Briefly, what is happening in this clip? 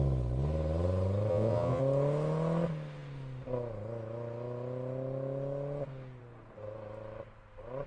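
Toyota Vitz GR Sport's 1NZ-FE 1.5-litre four-cylinder engine free-revving at a standstill through an HKS Silent Hi-Power aftermarket muffler.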